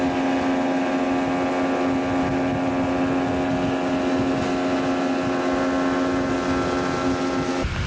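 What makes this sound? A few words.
outboard motor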